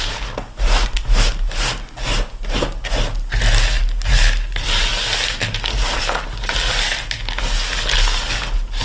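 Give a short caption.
A spatula stirring a crumbly mixture of chopped pecans and brown sugar in a large bowl, making continuous crunching and scraping with many short crackles as the crumbs are turned over.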